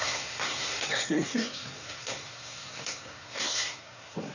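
Short, scattered rustles and soft handling noises as a limp dog is shifted about on a nylon stretcher.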